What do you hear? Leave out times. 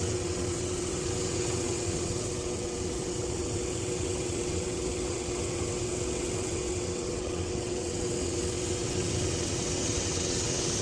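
Belt grinder running with a steady motor hum while a Takeda nakiri's steel blade is ground on the abrasive belt.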